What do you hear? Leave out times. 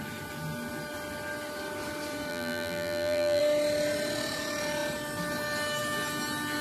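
ART1325R CNC wood router running a rotary-axis carving job on a wooden cylinder: a steady whine of several tones over a hiss.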